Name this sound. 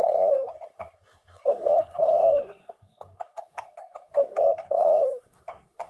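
spotted dove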